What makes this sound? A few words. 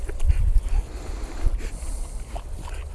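dog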